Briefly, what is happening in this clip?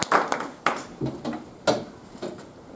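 A small group of people applauding by hand.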